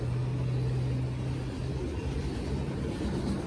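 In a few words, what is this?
freight train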